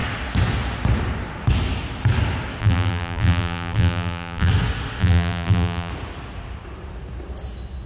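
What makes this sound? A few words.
basketball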